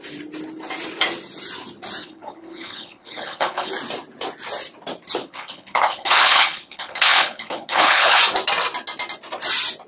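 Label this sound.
shovel scraping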